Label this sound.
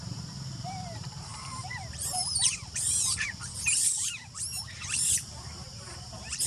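animal calls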